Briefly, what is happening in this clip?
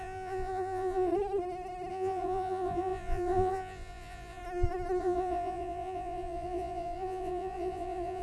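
Mosquito wing whine.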